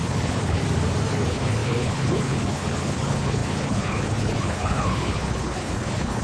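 Heavy rain falling onto a flooded street, a steady hiss, with a low hum underneath.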